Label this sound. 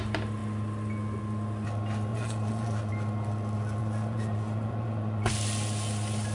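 frying pan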